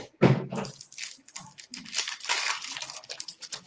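Hockey card pack wrapper being torn open by hand, with a sharp rip about half a second in, then a stretch of crinkling and rustling as the wrapper and cards are handled.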